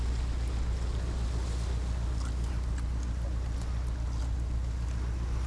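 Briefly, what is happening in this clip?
A steady, loud low drone with no break, with a few faint small clicks on top.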